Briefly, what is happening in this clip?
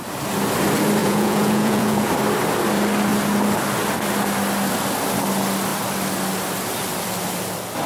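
Water running in a stone-basin fountain, a loud steady rush.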